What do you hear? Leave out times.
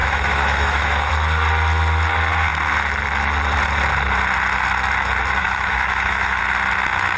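Desert Aircraft DA-150 twin-cylinder two-stroke gasoline engine on a 44% scale Giles 202 aerobatic model plane, heard close up on board, running under load with propeller and wind noise.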